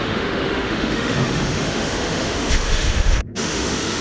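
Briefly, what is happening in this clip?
Small mountain stream rushing over rocks in little cascades, a steady hiss of water.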